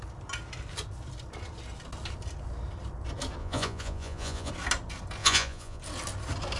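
Hand tools clicking and knocking irregularly against engine parts, with a sharper click about five seconds in, over a steady low hum.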